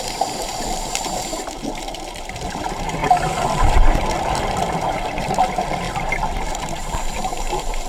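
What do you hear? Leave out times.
Muffled underwater noise heard through a camera's waterproof housing: a steady dull wash of water, with a few sharp knocks.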